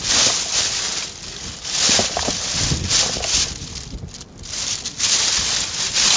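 Plastic bags and wrappers crinkling and rustling in irregular bursts as hands dig through rubbish, with a brief lull about three and a half seconds in.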